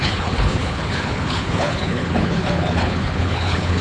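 Steady low rumble and hiss of machinery-like background noise, with a few faint knocks.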